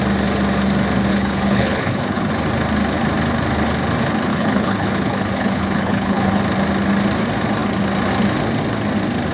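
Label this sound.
tractor engine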